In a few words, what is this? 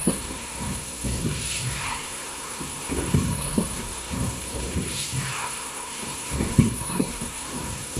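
mask machine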